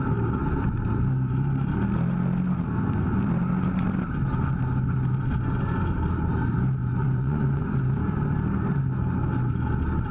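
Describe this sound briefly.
Kawasaki KVF 650 ATV engine running under way on a dirt trail, its pitch rising and falling repeatedly with the throttle.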